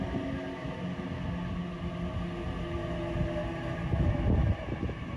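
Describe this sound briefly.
Sydney Trains double-deck electric train moving slowly past the platform. Its motors give a steady hum of several tones over a low rumble, with knocks from the wheels on the track.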